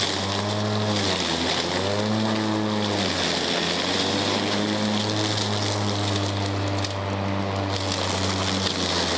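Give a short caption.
Stiga Twinclip 950 cordless battery lawnmower running, its electric motor and twin blades humming steadily over a hiss as it chews through a big pile of dry leaves.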